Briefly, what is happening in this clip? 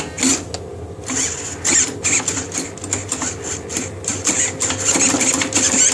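Giant RC servo steering actuator driving the steering linkage back and forth.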